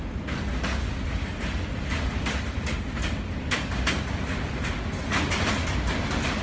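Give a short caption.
Indian Railways EMU commuter train running at speed, heard from its open door.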